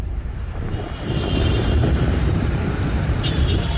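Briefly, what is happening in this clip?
City street traffic: a steady low rumble of motorbikes and cars going past.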